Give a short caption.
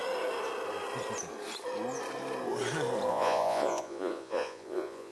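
Yucatán black howler monkey roaring.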